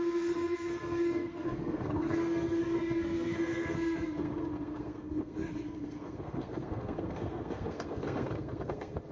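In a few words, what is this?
locomotive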